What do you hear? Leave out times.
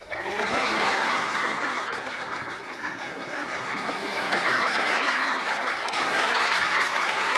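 Studio audience laughing: it starts small.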